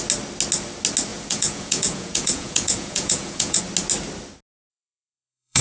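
Gaming mouse buttons clicking: about a dozen sharp clicks in quick pairs over four seconds, then one more pair near the end.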